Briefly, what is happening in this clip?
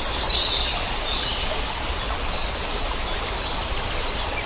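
Small birds chirping on and off in clusters of short high calls over a steady background hiss of outdoor noise.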